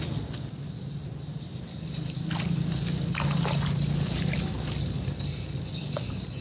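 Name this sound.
insect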